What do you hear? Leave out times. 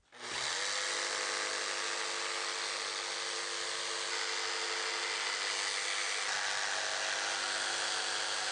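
Corded jigsaw cutting a curve in a thin plywood template sheet. After a couple of light knocks.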